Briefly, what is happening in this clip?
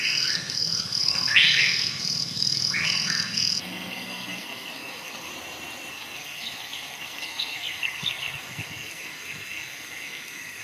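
Forest ambience: loud, short bird calls repeated over a fast, evenly pulsing insect buzz and a low hum.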